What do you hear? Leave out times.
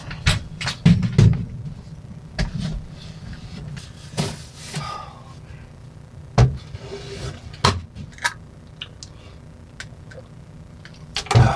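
Scattered knocks, clicks and rattles of things being handled in a small camper interior, including a folding chair's frame being moved.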